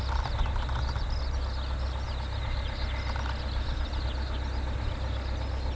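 Cessna 172P Skyhawk II's four-cylinder Lycoming O-320 engine and propeller running at low taxi power: a steady low drone. Many short high chirps sound over it.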